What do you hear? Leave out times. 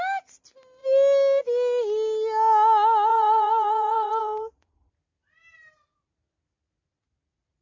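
A high voice sings a few drawn-out notes with a wobble.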